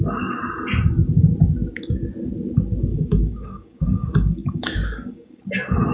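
Laptop keyboard typing picked up by the lectern microphone: irregular key clicks over dull low thuds from the keystrokes.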